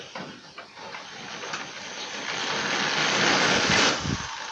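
Cordless drill boring a hole through a thin sheet-metal rain gutter: a grinding hiss that builds over about three seconds and cuts off suddenly about four seconds in.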